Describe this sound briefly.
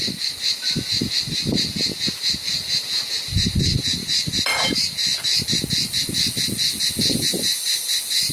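Insects chirping in a steady, fast, even pulse, a rural summer chorus. Soft low knocks and rustles come and go beneath it.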